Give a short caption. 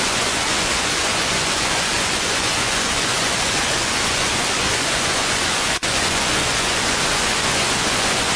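Steady loud static hiss, even from low to high pitch.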